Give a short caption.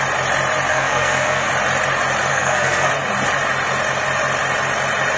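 Heavy diesel engine idling steadily with an even low throb.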